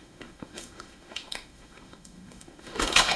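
Close-up chewing of snack food, with small crisp crunches and a louder burst of crunching near the end.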